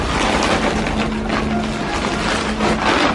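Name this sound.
plastic bag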